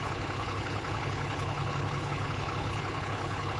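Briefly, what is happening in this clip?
Isuzu 6HH1 inline-six diesel truck engine idling steadily with its A/C compressor engaged, running while refrigerant is charged into the system.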